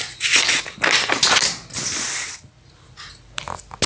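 Paper rustling as textbook pages are handled and turned: several short rustles in the first two and a half seconds, then near quiet with a few faint ticks.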